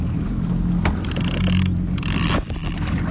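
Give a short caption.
Jet ski engine running at a steady idle, its low drone drifting slightly in pitch, with four brief bursts of noise over the top.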